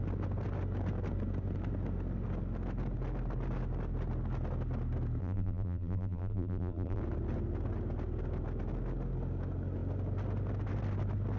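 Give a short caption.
Kawasaki VN750 Vulcan's V-twin engine running under way, with wind noise on the microphone.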